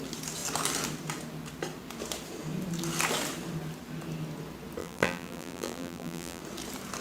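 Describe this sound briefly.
Wire whisk stirring thick cake batter in a stainless steel bowl: faint, soft squelching strokes.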